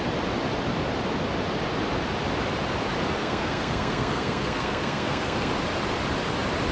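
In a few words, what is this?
waterfall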